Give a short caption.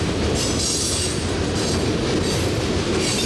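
Coal hopper cars of a long freight train rolling past close by.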